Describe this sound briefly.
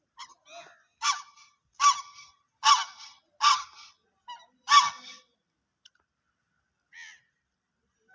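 Domestic geese honking.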